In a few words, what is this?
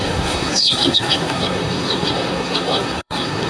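farm animal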